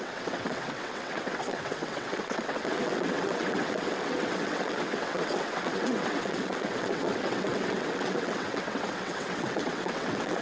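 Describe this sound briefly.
Heavy rain falling steadily on the fabric of an inflatable air shelter tent, heard from inside as a dense, unbroken patter.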